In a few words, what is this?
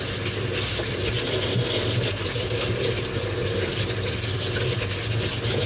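water tap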